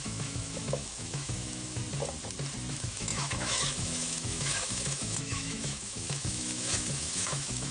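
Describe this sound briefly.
Diced onion, grated carrot, red pepper and sliced calabresa sausage sizzling in hot fat in a pot.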